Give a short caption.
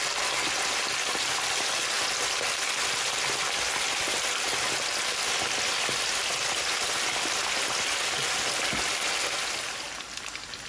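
Seasoned raw chicken thigh pieces, just put into hot oil, deep-frying in a pan with a steady, dense sizzle.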